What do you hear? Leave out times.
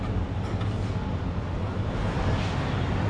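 Steady low rumble of busy street background noise, traffic-like, with a few faint clinks.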